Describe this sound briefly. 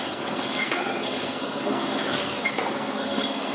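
Bertolaso bottling line running: the crown capping machine crimping caps onto brown glass beer bottles, with steady machine clatter, glass bottles clinking and occasional sharp clicks.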